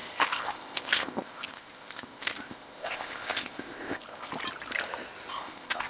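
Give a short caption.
Wellington boots wading through a shallow stream: irregular splashes and sloshing water with each step over a faint trickle.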